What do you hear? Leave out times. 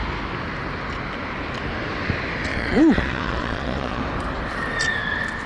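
An aircraft passing overhead.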